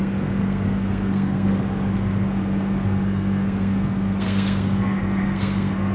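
Steady low electrical hum with a strong even pitch, the room's background tone. Two brief hissing noises come about four and five seconds in.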